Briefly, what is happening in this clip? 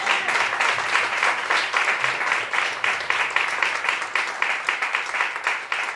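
Audience applauding, many people clapping at once.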